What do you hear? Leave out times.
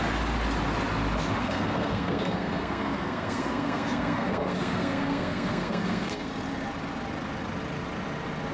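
Cat 323D tracked excavator's six-cylinder diesel engine working under load, swelling and easing as the boom and loaded bucket swing, with a few sharp knocks from soil and stones dropping into a dump truck's bed.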